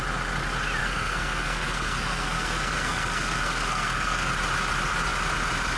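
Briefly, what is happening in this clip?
Vehicle engine idling steadily.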